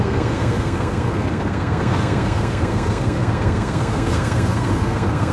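Combine harvester's engine running steadily, a constant low drone with machinery noise over it.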